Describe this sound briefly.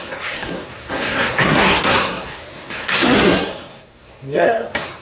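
Hand-to-body strikes, a kick and bare footwork on a mat during a silat partner drill: a string of slaps, thuds and rustles.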